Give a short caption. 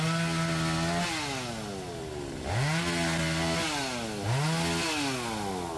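Two-stroke chainsaw cutting in a tree, revved in short bursts that each rise in pitch and drop back to idle.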